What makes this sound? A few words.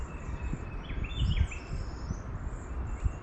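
songbird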